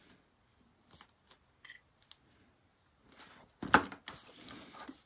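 Sewing clips being fastened onto fabric: a few soft clicks, then a sharper click with a brief rustle of fabric about four seconds in.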